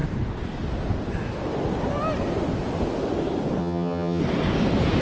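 Ocean surf breaking and washing up a sandy beach, mixed with wind buffeting the GoPro's microphone. A short rising squeak comes right at the end.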